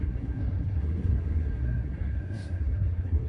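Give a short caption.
Container freight train wagons rolling past over a level crossing: a steady, continuous low rumble.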